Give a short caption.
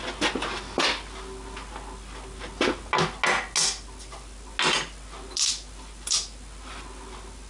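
Several sharp metallic clicks and knocks as small metal parts are handled in a steel milling vise.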